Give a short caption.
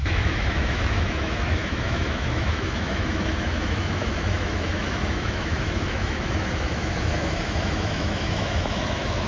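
Steady rush of splashing water from a fountain's jets and water pouring over rocks.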